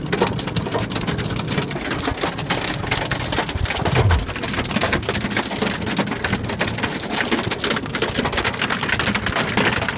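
Hailstones pelting a car's roof and glass, heard from inside the car: a dense, unbroken patter of small hard impacts.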